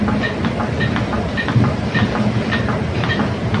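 CPR training manikin clicking with each chest compression, a steady rhythm of about two clicks a second.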